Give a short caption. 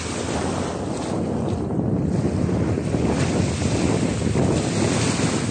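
Small Black Sea waves washing onto a sandy shore, with wind buffeting the microphone.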